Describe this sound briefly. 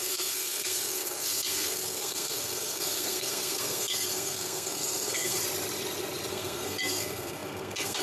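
Squid rings sizzling in oil in a wok, with several sharp clicks and scrapes of a utensil against the pan as the pieces are turned and lifted out.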